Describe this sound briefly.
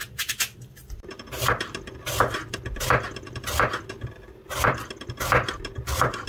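A knife slicing an apple into thin slices on a wooden cutting board. It starts with a few faint cutting clicks.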